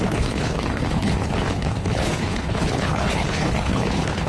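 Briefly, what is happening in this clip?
A motorcycle riding steadily at speed on the road: a loud, even rush of wind buffeting the microphone, mixed with the engine and road noise.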